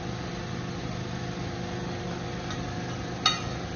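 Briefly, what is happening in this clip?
Steady mechanical hum of kitchen equipment while food cooks in a frying pan.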